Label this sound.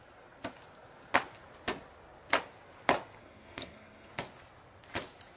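towel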